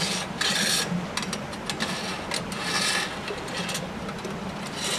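Thin metal fire-stick rods sliding through the holes in a folding steel stove's side panels: two short metal scrapes, one at the start and one around three seconds in, with a few light clicks between.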